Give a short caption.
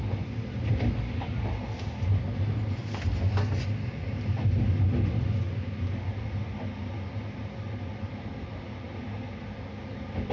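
Running noise of a VR Sr1 electric locomotive hauling an Intercity train, heard from the cab: a steady low hum with wheels rumbling on the rails.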